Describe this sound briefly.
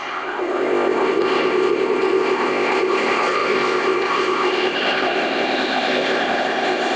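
Freight train running close past the platform: steady rail and wheel noise carrying a droning tone.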